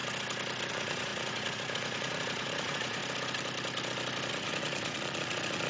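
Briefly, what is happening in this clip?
MZ34 paramotor's single-cylinder two-stroke engine running on the ground during warm-up.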